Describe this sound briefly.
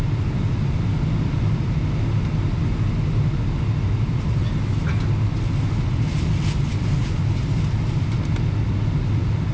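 Steady low cabin drone inside a Boeing 777-300ER in flight, from its engines and the airflow over the fuselage.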